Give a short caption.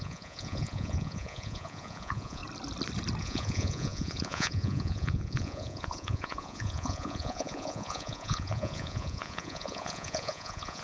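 Stream water flowing, heard from underwater: a steady, uneven rush and gurgle with scattered sharp clicks.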